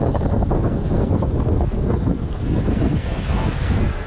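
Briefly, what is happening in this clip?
Strong wind buffeting the microphone, loud and steady, over waves washing against the jetty's rocks.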